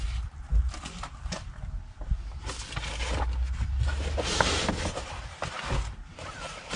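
Covercraft Carhartt fabric seat cover rustling and sliding as it is pulled down over a truck seat. The rustling is loudest in a stretch in the middle, with scattered knocks and taps from handling the seat and cover, over a low rumble.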